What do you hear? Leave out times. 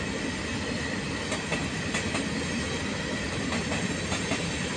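Regional passenger train of coaches rolling past at slow speed: a steady rumble with scattered clicks of wheels over rail joints and points, and a faint high wheel squeal.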